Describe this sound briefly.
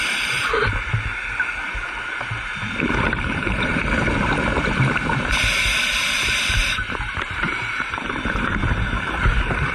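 Scuba regulator breathing heard underwater.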